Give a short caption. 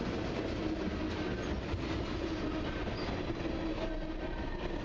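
Long freight train of loaded-looking tank cars rolling past at steady speed: a continuous rumble and clatter of steel wheels on the rails, without a break or change.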